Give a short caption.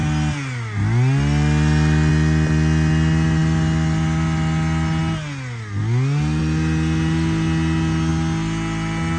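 Mitsubishi TL33 brush cutter's 33cc two-stroke engine running at high revs.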